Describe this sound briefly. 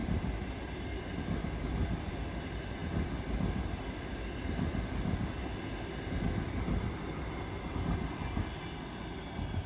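EP2K passenger electric locomotive going by with its train.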